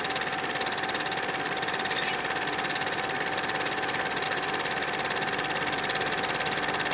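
Film projector running: a steady, rapid mechanical clatter with a faint steady whine, fading out at the very end.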